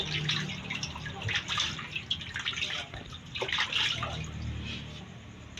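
Fish being washed by hand in a basin of water: irregular splashing and sloshing as the fish are rubbed and turned over.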